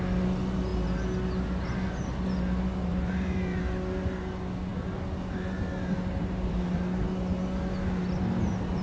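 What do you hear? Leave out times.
A steady low hum with a rumbling background, with birds chirping and singing over it throughout. No rhythmic exhaust beat from the distant steam locomotive stands out.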